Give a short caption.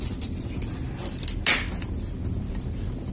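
Wood fire burning in an open clay hearth.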